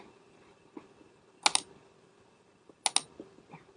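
Computer mouse clicking against near silence: a faint click just after the start, then two sharper clicks about a second and a half apart, each a quick double tick.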